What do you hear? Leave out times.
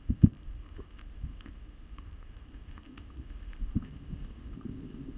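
Dull knocks and thumps over a low rumble with faint crackling, as heard through an underwater camera on a freedive.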